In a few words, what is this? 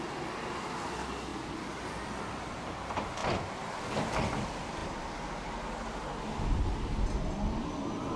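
tram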